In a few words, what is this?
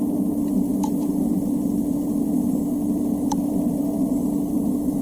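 background noise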